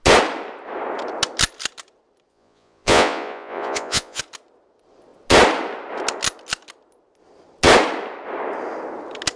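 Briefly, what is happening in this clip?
Four shots from a Mosin Nagant M38 bolt-action carbine in 7.62x54R.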